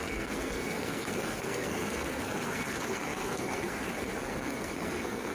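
Light rain falling steadily, an even hiss with no breaks, and a single faint click about half a second in.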